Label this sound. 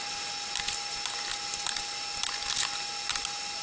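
clicking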